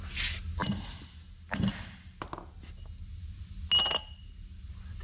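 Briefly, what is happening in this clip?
Hammer blows on a steel driver seating a seal into the bore of a Caterpillar D9R equalizer bar: about half a dozen unevenly spaced metallic strikes, several with a short ring.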